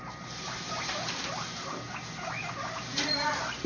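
Guinea pigs wheeking: a run of short, rising squeaks, with a longer, louder call a little after three seconds in. This is the squealing call guinea pigs make when they expect food.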